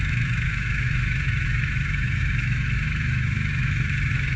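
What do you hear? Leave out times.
Can-Am ATV engine running as the quad rides along.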